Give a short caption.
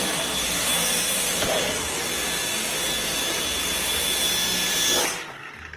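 Dyson cordless stick vacuum running over carpet: a steady high motor whine over rushing air.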